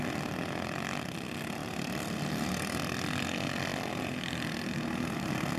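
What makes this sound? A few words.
go-kart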